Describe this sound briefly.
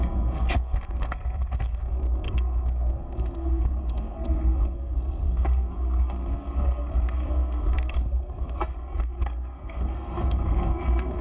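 Wind buffeting the microphone of a bicycle-mounted action camera while riding, over the steady hum of knobby mountain-bike tyres rolling on asphalt. Scattered sharp clicks and rattles from the bike going over bumps.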